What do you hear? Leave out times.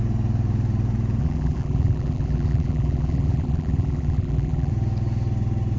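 A vehicle engine idling steadily: a constant low hum.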